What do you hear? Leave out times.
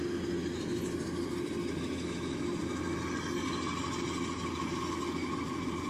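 Rice combine harvester engine running steadily as the machine cuts through the rice.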